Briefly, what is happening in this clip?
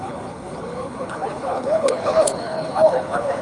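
Distant rugby players' voices calling and shouting over one another across the pitch as a scrum is set, too far off to make out words.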